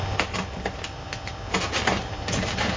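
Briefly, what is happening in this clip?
Hands pulling strips of tape across a Depron foam tube and rubbing them down, giving irregular crackly rustles, scratches and small taps.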